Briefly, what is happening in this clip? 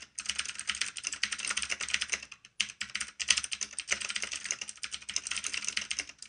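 Typing on an Ajazz K680T mechanical keyboard with blue switches: a fast, continuous run of higher-pitched key clicks.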